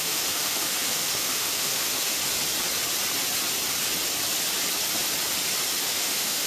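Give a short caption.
Heavy hail pelting pavement and a car, a dense, steady rush of noise with no let-up.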